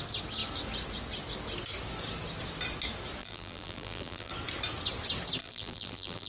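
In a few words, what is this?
chirping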